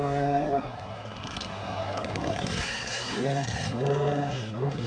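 Small 50cc dirt bike engine revving in throttle blips at walking pace: one rev held for about a second at the start, then it falls back, followed by several short quick blips near the end.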